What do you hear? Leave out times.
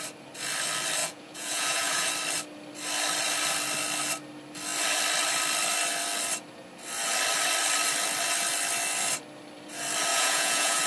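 Turning tool cutting a small black walnut bowl spinning on a Powermatic lathe.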